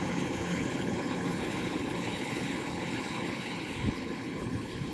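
Kubota 105 rice combine harvesters running in the field, a steady mechanical drone of engine and threshing machinery. A short knock comes about four seconds in.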